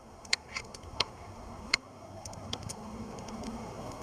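A man drinking from a glass beer bottle: three short sharp clicks in the first two seconds and a few fainter ticks after, over a faint steady low engine hum.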